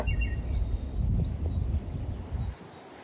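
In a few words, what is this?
wind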